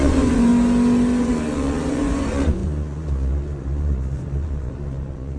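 Turbocharged GM Vortec 3500 inline five-cylinder accelerating hard at high revs, heard from inside the car's cabin. The engine note dips once just after the start and climbs again, then cuts off sharply nearly two and a half seconds in as the throttle closes, leaving a low rumble.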